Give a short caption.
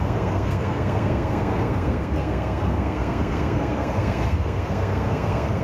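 Inside an MTR Island Line M-train (Metro-Cammell electric multiple unit) car running through the tunnel between stations: a steady, loud rumble of wheels on rail and traction equipment with a low hum.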